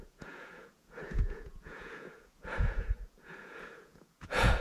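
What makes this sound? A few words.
breathing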